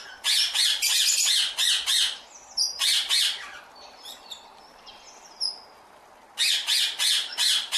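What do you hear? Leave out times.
Parrot squawking.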